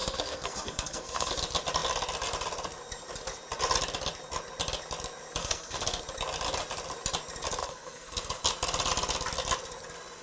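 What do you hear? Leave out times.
Electric mixer running steadily, beating butter, brown sugar, molasses, eggs and vanilla into a creamy batter, with its beaters clattering against the bowl.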